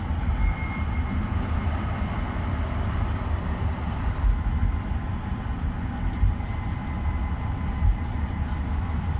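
GEC-Alsthom TFS tram running along the track, a steady low rumble heard from inside the driver's cab, with a few faint clicks near the end.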